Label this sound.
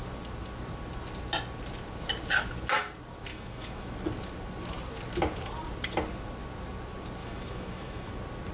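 utensils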